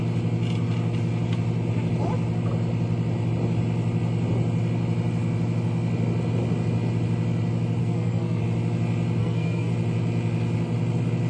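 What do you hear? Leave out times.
Engine running steadily at one constant speed, a low drone made of several steady tones, with a few faint clicks scattered through it.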